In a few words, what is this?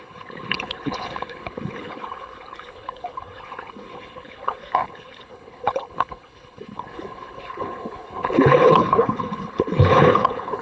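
water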